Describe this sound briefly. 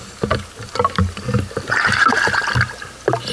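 Underwater sound on a lake dive: a steady hum.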